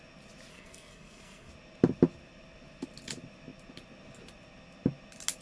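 Handling of a toy's cardboard-and-paper capsule packaging: a few light knocks as it is handled, two close together a little past halfway and one more near the end, then crinkling and tearing of its paper wrapping over the last half second as it is pulled open.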